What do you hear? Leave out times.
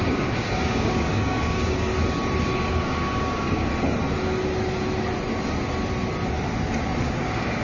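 Machinery of a running rotary continuous drum charcoal pyrolysis plant.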